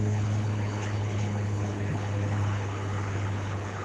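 Propeller airliner taking off, its engines giving a steady, low droning hum.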